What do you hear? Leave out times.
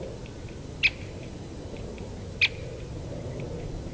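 Great spotted woodpecker calling.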